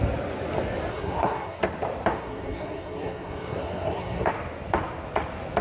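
Large knife chopping a trevally into steaks, each stroke a sharp knock of the blade through the fish onto the cutting board: three chops about one and a half seconds in, then four more near the end, about two a second.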